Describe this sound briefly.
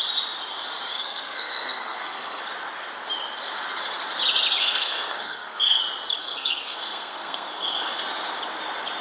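Small garden songbirds calling and singing: high chirps and several fast trills, faint over a steady background hiss.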